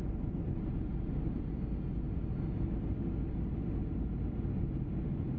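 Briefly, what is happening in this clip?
Steady jet airliner cabin noise heard from a window seat: a low, even rumble of the turbofan engines and the airflow over the fuselage during the descent to landing.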